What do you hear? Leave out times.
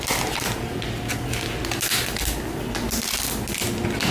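Hands handling paper and cardboard packaging: paper rustling and a scatter of small clicks and taps as pieces are picked up and put down.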